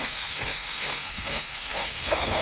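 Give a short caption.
High-pressure washer lance spraying a steady hissing jet of water against a tanker truck's steel tank, wheels and underbody. The spray's sound shifts as the jet moves over different surfaces.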